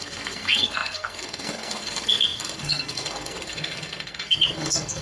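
European goldfinches bathing in a water dish, fluttering their wings and splashing, with short high chirps scattered through and a quick run of louder, higher chirps near the end.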